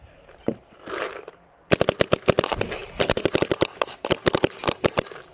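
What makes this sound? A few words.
paintball marker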